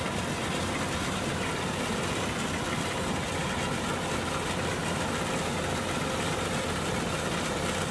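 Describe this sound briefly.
Diesel engine of a Kubota DC-105X combine harvester running steadily at a constant speed, a loud, even drone with a deep hum.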